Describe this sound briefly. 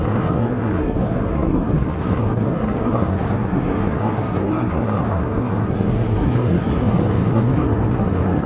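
Steady rush of airflow buffeting the microphone of a paraglider in flight, with faint short beeps from the flight variometer coming and going, their pitch shifting slightly.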